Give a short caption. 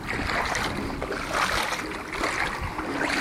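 Splashing footsteps wading through shallow seawater, a regular run of splashes, with wind buffeting the microphone.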